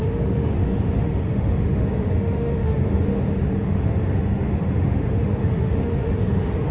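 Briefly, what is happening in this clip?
Airbus A319 cabin noise in flight on approach: a steady low rumble of engines and airflow, with a mid-pitched hum that fades in and out and a faint, steady high whine.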